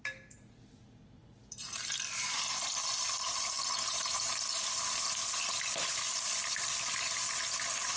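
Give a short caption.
Whole pomfret frying in hot oil in a wok.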